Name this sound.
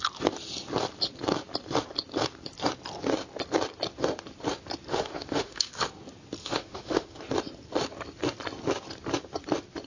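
chewing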